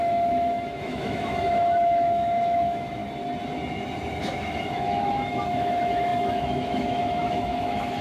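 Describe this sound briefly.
Suburban electric train running at speed, heard from its open doorway: wheel and rail noise under a steady high whine.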